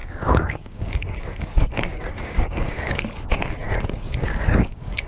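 Fingers rubbing and pressing on the silicone ears of a binaural microphone, close and crackly. The rubs and presses come irregularly, about every half second, each with a brief sweep in pitch and a soft low thump.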